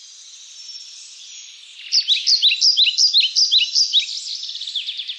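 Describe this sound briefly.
Birds chirping.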